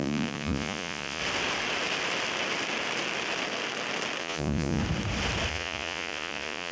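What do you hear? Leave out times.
Daytime fireworks battery in the San Severo style: a dense, unbroken crackle of many small aerial bursts and firecrackers.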